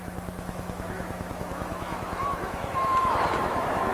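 Background of an old TV broadcast recording: a steady low electrical hum and buzz under faint, distant voices, which get a little louder about three seconds in.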